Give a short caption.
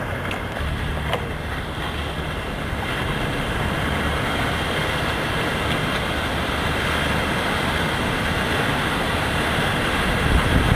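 Boat motor running steadily on the sea, with wind gusting on the microphone in two longer stretches and waves washing.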